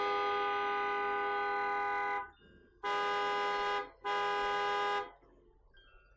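Car horn honking: one long blast, then two shorter blasts in quick succession.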